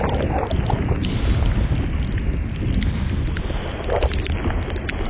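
Wind noise on the microphone of a camera riding on a moving bicycle in the rain: a steady low rumble, with scattered sharp ticks throughout.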